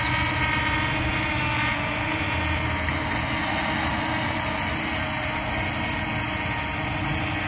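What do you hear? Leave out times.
Yuneec Breeze quadcopter hovering and slowly yawing: its four propellers give a steady multi-tone whine whose pitch wavers slightly.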